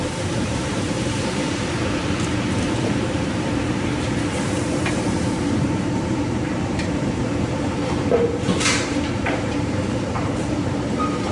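Steady low rumble of a commercial kitchen's gas wok range and ventilation. About two-thirds of the way through comes a short metallic knock and a brief hiss.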